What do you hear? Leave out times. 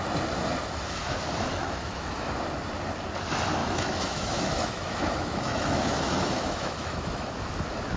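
Small sea waves breaking and washing up a sandy beach in a steady hiss, swelling louder a few times as each wave breaks.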